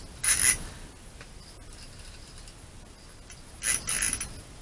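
Short rubbing and scraping of hands working a small ice-fishing reel and line, twice, over a low steady rumble.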